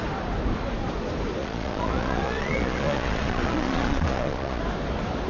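Busy beach ambience: a steady hiss of wind and surf with faint, distant voices of people on the beach and in the water.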